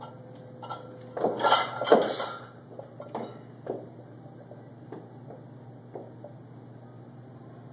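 Loaded barbell's plates clanking and rattling on the sleeves as the bar is pulled and cleaned to the shoulders: a burst of metallic clatter about a second in, lasting about a second, then a few lighter clinks.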